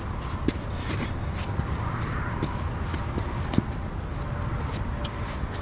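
Boots shifting on a small metal tree-stand platform strapped to a tree trunk: scattered light clicks and scuffs as weight moves about, over a steady low rumble.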